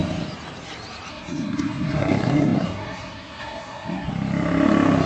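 Lions growling in a fight, as lionesses mob a male lion: three long, low, rumbling growls about two seconds apart.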